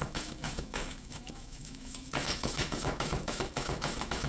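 A deck of oracle cards being shuffled by hand: a quick, uneven run of soft card clicks and slaps.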